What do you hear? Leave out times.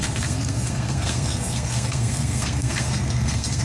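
Pen strokes scratching across a small sketch card, with light taps and handling of the card, over a steady low hum.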